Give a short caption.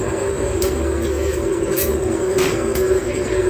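Electric arc welding on steel bars: a steady buzzing hum with a few sharp pops scattered through it.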